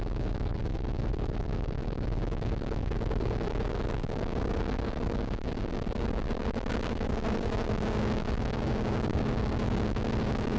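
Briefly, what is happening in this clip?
Loud, steady drone of the jump plane's engine heard from inside the cabin.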